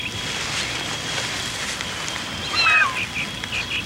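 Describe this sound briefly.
Birds chirping: a series of short, high chirps.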